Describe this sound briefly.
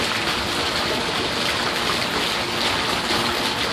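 Steady rush of splashing water.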